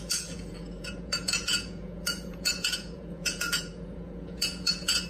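A metal spoon clinking against a drinking glass: about a dozen light, sharp clinks at irregular spacing, several with a brief high ring, as the last of the hot tea is scraped out. A faint steady low hum runs underneath.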